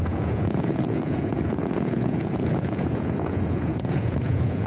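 Aerial firework shells bursting in rapid, overlapping succession, a continuous loud rumble of bangs with no gap between them.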